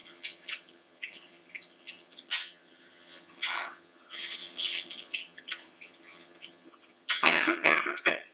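Shell of a cooked giant prawn crackling as it is peeled by hand, with chewing, then a loud short burst of coughing about seven seconds in, brought on by the very hot sauce.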